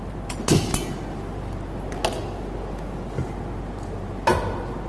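Sharp clicks and knocks at a gas stove as a burner is lit under a pot for heating oil: two close together about a second in, another a little after two seconds, and one more near the end.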